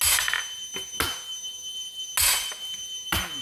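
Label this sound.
axe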